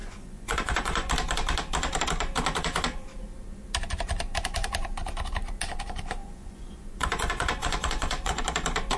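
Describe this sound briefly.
Typing comparison in short stretches of rapid keystrokes with brief pauses between them, switching between two keyboards: the 1975 Decision Data 8010 with Honeywell (Micro Switch) dual-magnet Hall effect linear switches and large keycaps, which give a deep clack, and a board with Ace Partec Hall effect linear switches.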